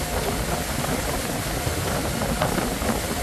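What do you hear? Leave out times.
Passenger ferry under way: a steady engine rumble and the rush of wind and water, with wind buffeting the microphone.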